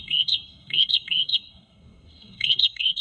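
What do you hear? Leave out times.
A prenjak sings a rapid, repeated call of sharp, high chirps in quick clusters of two to four.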